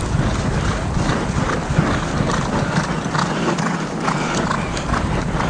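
Hoofbeats of a retired racehorse, irregular clops about three a second, over the low rumble of wind on the microphone.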